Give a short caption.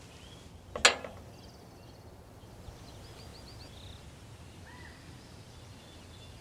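Liquid being poured in two spells.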